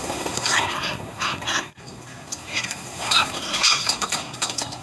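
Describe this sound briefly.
Red-masked parakeets (cherry-headed conures) giving a series of harsh, high screeching calls.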